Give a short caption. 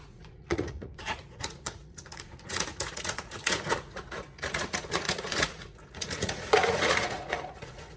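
Plastic snack bag crinkling and crackling as it is opened and handled.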